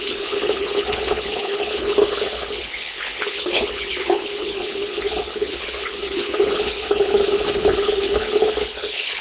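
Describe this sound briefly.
Water running from a tap into a bathroom sink while a face is rinsed of foaming cleanser, with irregular splashes as water is scooped onto the face.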